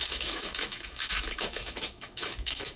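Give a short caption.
Foil-wrapped baseball card packs being torn open and crinkled, with the cards inside flicked through and stacked.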